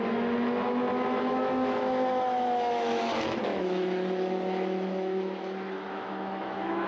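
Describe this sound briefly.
Supercar engines on a racetrack, one car after another: the revs climb and drop back sharply with each upshift.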